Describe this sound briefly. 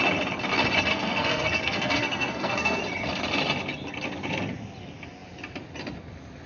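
Canal lock paddle gear being wound with a windlass.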